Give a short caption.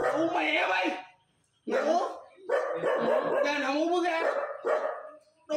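A man yelling loudly at someone in several long, drawn-out outbursts with brief pauses between them, too slurred and strained for the words to come through.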